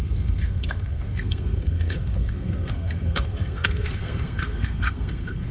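A Chihuahua's mouth making many small wet clicks and smacks as it licks its lips and swallows, typical of a nauseous dog with a watering mouth. A steady low rumble runs underneath.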